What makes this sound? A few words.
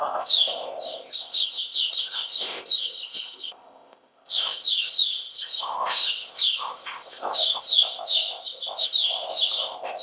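white-eye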